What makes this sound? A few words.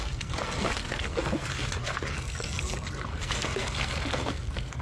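water splashing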